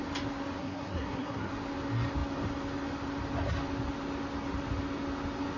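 Non-ducted RV propane furnace running, its blower humming steadily. A faint click comes early on, and a short knock a little over halfway through is the loudest sound.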